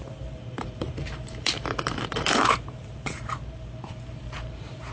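Thick card pages of a hardcover board book being handled and turned: a few light clicks and taps, and one louder papery swish about two and a half seconds in.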